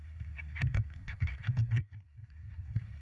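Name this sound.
snowmobile engine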